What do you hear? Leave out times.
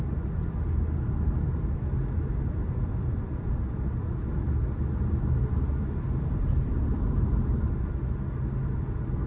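Steady road and engine noise inside a moving car's cabin at highway speed: a continuous low rumble of tyres and engine with little change.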